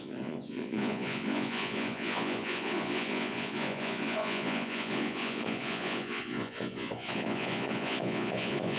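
Ceramic wall tile being pressed and slid into a bed of wet sand-cement mortar, a continuous rubbing and scraping. From about seven and a half seconds in, a rubber mallet taps the tile in, about three or four sharp taps a second.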